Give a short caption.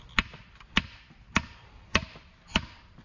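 Hand hammer forging hot iron.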